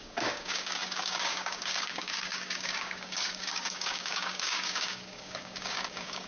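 A paper packet of dry rice mix crinkling and rustling as it is handled, and the mix poured into a pot of boiling water. A sharp knock comes about half a second in, after which a steady low hum runs on under the rustling.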